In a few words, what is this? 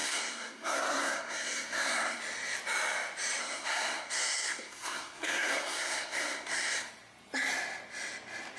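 breathing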